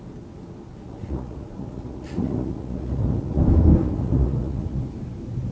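Thunder: a low rolling rumble that builds to its loudest about three and a half seconds in, then fades away.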